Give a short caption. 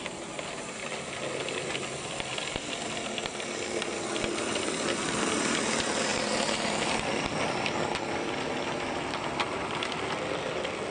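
Model train running on the layout track: a steady rolling rattle of small wheels with many fine clicks and an electric motor hum.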